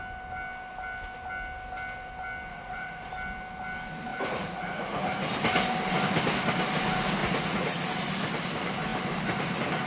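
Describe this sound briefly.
Level-crossing warning bell ringing in a steady repeating pattern while a 227 series electric train climbs past.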